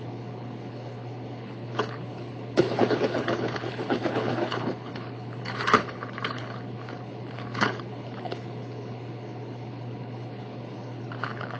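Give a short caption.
Iced coffee being made.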